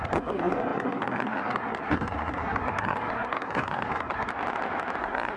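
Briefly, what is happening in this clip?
Fireworks crackling densely: a continuous rush of many small, rapid pops, with a few louder ones standing out.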